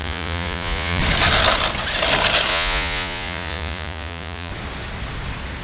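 Wind rumbling on the microphone, with the Losi Mini JRXT 1/16-scale RC truck's brushed motor and tyres on the dirt of the field swelling up as it runs close, about half a second in, for about two seconds.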